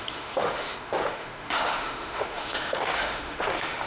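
Footsteps on a hard floor, roughly two uneven steps a second, as someone walks around a parked motorcycle.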